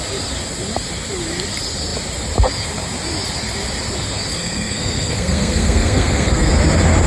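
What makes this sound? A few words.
ambience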